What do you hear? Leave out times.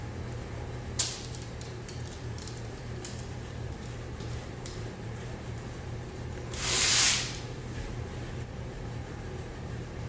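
Cake batter being scraped from a plastic mixing bowl into a springform pan with a silicone spatula.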